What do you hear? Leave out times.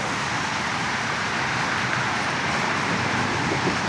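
Small garden-pond waterfall splashing steadily into the pond, an even rushing of water.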